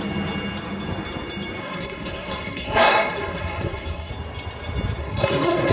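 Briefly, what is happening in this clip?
Long Island Rail Road push-pull train of bi-level coaches approaching and sounding its horn in several blasts that grow louder as it nears.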